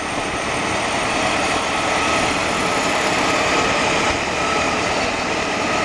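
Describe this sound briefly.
Several crawler bulldozers' diesel engines running hard together, with the clatter of steel tracks, as they tow a heavy steel structure on crawler units through mud.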